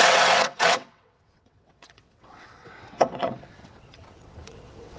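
Cordless impact driver hammering under load for just under a second, then a brief second burst, as it tightens a fastener to pull a bowed wooden post straight. A few faint knocks follow.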